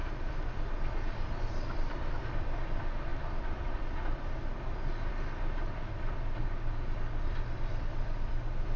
Steinbruch Steeden, Deutschland - lime stone quarry ambience
lime stone quarry ambience
(Sony PCM D50, Primo EM272)